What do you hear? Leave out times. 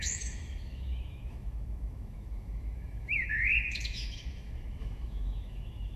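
A songbird singing four separate short phrases of whistled notes, each ending in a quick high flourish, over a steady low background rumble.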